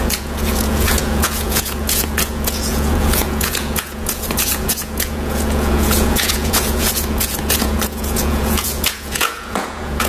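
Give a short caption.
Deck of oracle cards being shuffled by hand: a continuous run of quick card clicks and slaps, over a low steady hum.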